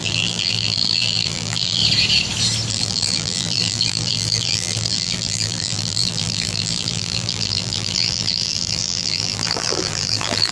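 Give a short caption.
Birds chirping again and again over a steady high insect buzz, with a faint low hum underneath.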